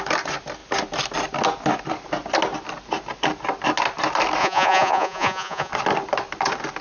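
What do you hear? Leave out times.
Scissors cutting along the edge of a stiff clear plastic blister pack: a rapid, irregular run of snips and clicks as the hard plastic gives way.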